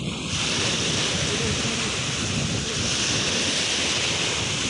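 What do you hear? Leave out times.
Wind-driven lake waves washing against the shore, with wind buffeting the microphone.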